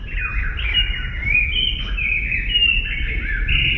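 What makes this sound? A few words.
bird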